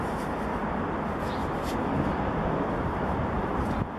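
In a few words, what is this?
leather gloves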